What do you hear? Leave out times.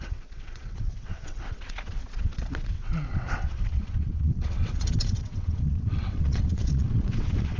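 Mountain bike rolling along a dirt singletrack: tyre rumble and wind on the microphone, with frequent short rattles and knocks from the rough ground.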